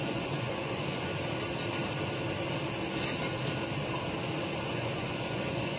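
A person slurping instant noodles off chopsticks, a few short sucking slurps, over a steady background hum.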